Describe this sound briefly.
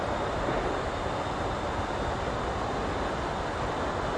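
A passing train: a steady, unbroken rumble of wheels on rail that holds at one level throughout.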